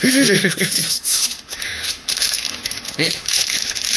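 Crinkling of Magic: The Gathering Kaldheim set booster pack foil wrappers being handled, in small irregular crackles. A short burst of voice near the start is the loudest sound, with another brief one about three seconds in.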